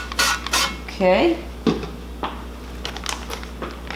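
Olive oil sprayer bottle spraying a fine mist into an air fryer's non-stick pan in three or four quick hissing bursts during the first second. A few faint clicks follow.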